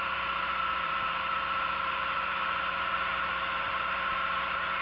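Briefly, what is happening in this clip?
Boat engine running steadily while the boat is under way: a constant drone with a steady hum, with wind noise.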